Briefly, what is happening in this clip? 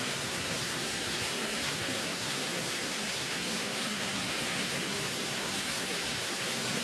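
Small waterfall running steadily: an even, hissy rush of falling water with no breaks.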